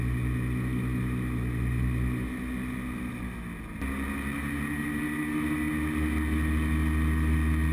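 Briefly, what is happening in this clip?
Paramotor engine and propeller running in flight, its pitch drifting slowly up and down.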